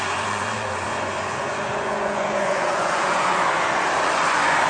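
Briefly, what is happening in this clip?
Pickup truck engines running amid a steady din of traffic, with a low hum under a broad rushing noise.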